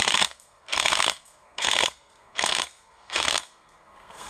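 Airsoft rifle firing six short full-auto bursts in quick succession, each a rapid rattle of shots, the last ending just before three and a half seconds in. Near the end a low rustling starts to build.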